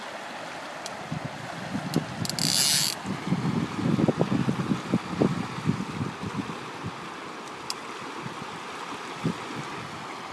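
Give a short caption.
Fly reel's click-and-pawl ratchet clicking in several bursts as line moves on and off the spool.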